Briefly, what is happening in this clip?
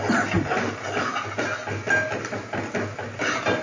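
Steel ladle stirring and scraping around an aluminium pot of simmering gravy, with irregular metal-on-metal clinks.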